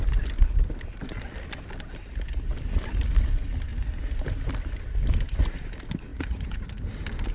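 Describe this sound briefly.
Knolly Fugitive mountain bike riding fast down rough dirt singletrack: wind buffeting the microphone in a constant unsteady rush, with tyres rolling over dirt and roots and frequent sharp clicks and clatter from the bike over bumps.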